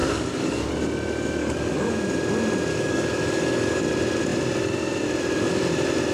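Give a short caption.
Racing motorcycle engines running on a starting grid.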